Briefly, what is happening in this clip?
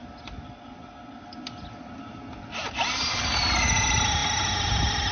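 Cordless rotary hammer drill boring into a brick wall.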